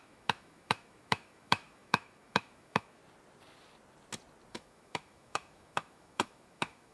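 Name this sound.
chopping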